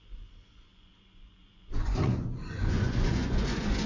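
Elevator's automatic sliding doors running, a loud rough sliding noise that starts suddenly about two seconds in and carries on, after a faint steady hum.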